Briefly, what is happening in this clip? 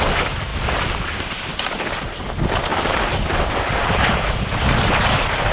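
Wind buffeting a GoPro Hero12's microphone during a downhill ski run, with the rushing hiss and scrape of skis on snow swelling and easing through the turns.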